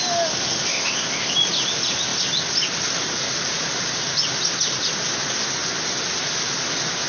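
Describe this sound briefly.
Steady rain falling, with a juvenile oriental magpie-robin (kacer) giving short, scattered chirps and calls throughout.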